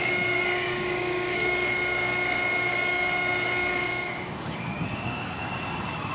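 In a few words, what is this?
bending machine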